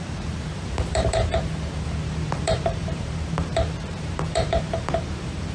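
Irregular light clicks of a computer being worked, single clicks and quick runs of three or four, over a faint low hum.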